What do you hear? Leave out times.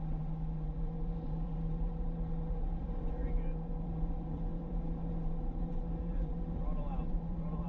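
Acura RSX Type-S's K20 four-cylinder engine pulling hard at high revs under steady throttle, heard from inside the cabin. Its pitch climbs slowly and evenly as the car gains speed.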